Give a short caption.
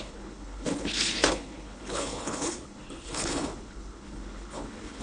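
Plastic bulb holders with LED bulbs being handled and slid across a tabletop.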